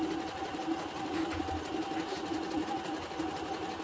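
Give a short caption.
CNY portable embroidery machine stitching out a design, its needle mechanism and moving hoop running steadily without a stop.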